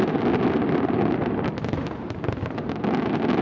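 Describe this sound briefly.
Fireworks display.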